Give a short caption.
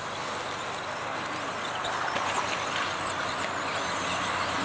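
Electric 1/10-scale 4WD RC buggies racing on a dirt track: a high, rising and falling whine of brushless motors over tyre and gravel noise.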